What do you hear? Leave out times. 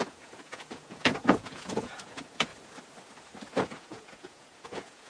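Irregular knocks and clunks of old wooden window sashes being set down one on another onto a stack, with footsteps on loose loft floorboards between them.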